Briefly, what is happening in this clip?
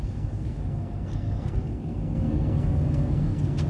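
Car engine and road noise heard from inside the cabin while driving.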